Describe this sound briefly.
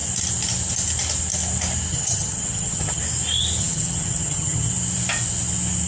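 A steady high drone of crickets and other insects in summer woods.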